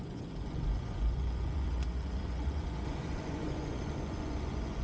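Winnebago Ekko camper van, built on a Ford Transit chassis, driving along: a steady low engine and road rumble.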